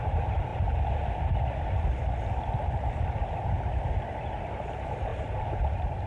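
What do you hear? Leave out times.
Steady rushing of wind and small surf washing the sand, with a gusty low rumble of wind on the microphone.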